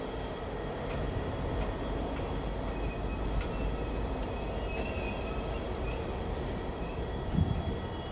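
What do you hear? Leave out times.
Freightliner Class 66 diesel locomotive hauling loaded stone wagons slowly.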